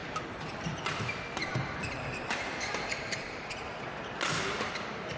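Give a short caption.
Badminton rally in a sports hall.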